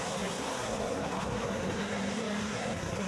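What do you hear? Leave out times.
Off-road 4x4's engine running at high revs, held fairly steady.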